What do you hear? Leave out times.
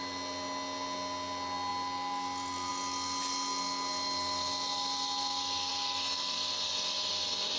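Dense electroacoustic drone of many held tones layered together.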